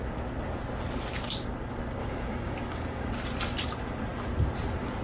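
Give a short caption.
Soft wet squishing and dripping of a hand mixing wheat flour with warm water poured from a jug into a glass bowl, with a few faint scattered ticks.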